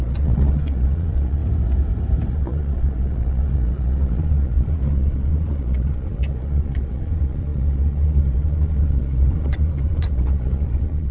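Car driving on a dirt road, heard from inside the cabin: a steady low rumble of tyres and road, with scattered small clicks and rattles, a few sharper ones near the end.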